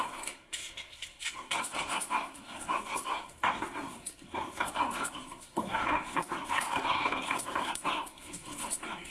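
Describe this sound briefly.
A stone grinder (sil-batta) at work: the hand stone is scraped back and forth over the stone slab in a continuous rough scraping, broken by a few short pauses.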